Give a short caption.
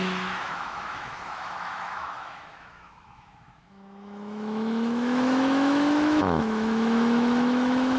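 2018 Audi SQ5's turbocharged V6 engine in several drive-by passes, each swelling as the SUV approaches and dropping in pitch as it goes past.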